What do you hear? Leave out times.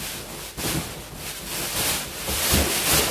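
Inflated latex balloons handled and gathered up, rubbing and bumping against each other.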